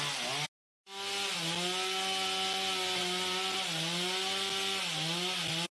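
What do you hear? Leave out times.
Two-stroke gasoline chainsaw cutting branches of a storm-felled tree, its engine pitch rising and falling as it is revved and loaded in the wood. The sound breaks off briefly several times.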